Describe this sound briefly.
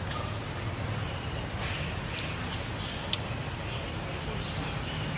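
Outdoor ambience.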